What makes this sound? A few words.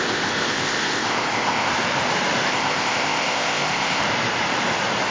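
ambient noise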